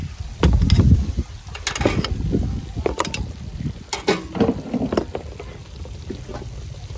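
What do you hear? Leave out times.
Bamboo tongs picking grilled snail shells off a metal grill rack and setting them in a woven bamboo basket: scattered light clicks and knocks of shell on tongs, rack and basket.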